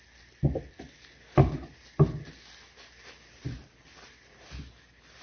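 Handling noise: a few soft knocks, three of them louder about a half to two seconds in, then a couple of fainter ones, as tools are put down and handled with gloved hands on the work table.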